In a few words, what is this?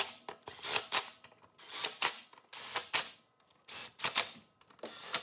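power tool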